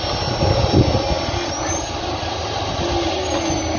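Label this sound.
machine drone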